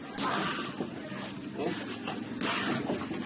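Two kicks smacking a freestanding torso-shaped punching dummy: two sharp slaps a little over two seconds apart.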